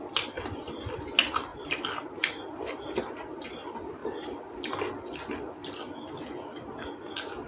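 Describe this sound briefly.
A person eating chicken curry with their fingers: chewing and lip smacks, with scattered sharp clicks and taps of fingers against a steel plate.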